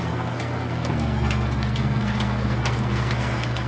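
Belt-driven line-shaft machinery running: a steady low drone from the drive, growing stronger about a second in, with irregular clicks and clacks from the flat belts and pulleys.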